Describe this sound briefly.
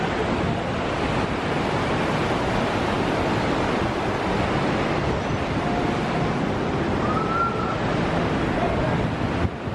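Ocean surf washing onto a sandy beach: a loud, steady rush of breaking waves.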